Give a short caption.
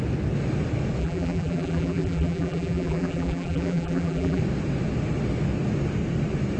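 Steady engine and airflow noise inside the cabin of a twin-engine regional jet climbing after takeoff, deep and even throughout.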